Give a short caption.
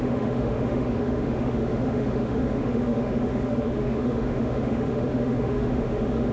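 Diamond DA40's piston engine and propeller droning steadily in cruise, heard from the cabin.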